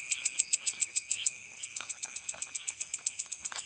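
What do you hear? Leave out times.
Night chorus of frogs and insects calling in a rice field.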